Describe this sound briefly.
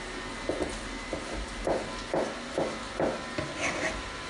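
Kitchen knife dicing a peeled potato on a plastic cutting board.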